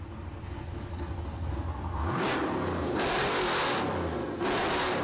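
A car or truck engine idling, then revved hard three times from about one and a half seconds in, each rev a loud, rising surge.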